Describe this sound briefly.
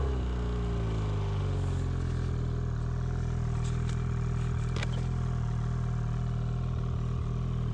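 Ski-Doo snowmobile's Rotax engine pulling away and holding speed. It drops to a steady idle for a long stretch.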